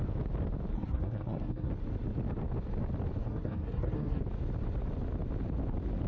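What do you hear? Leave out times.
Wind rushing over the microphone in a steady, loud roar of noise, as on a motorcycle moving at road speed.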